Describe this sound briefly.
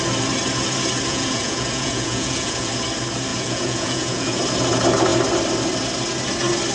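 Bowed cello run live through computer effects processing, heard as a dense, noisy wash of sound over a steady low drone.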